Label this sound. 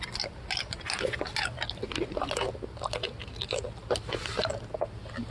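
dog chewing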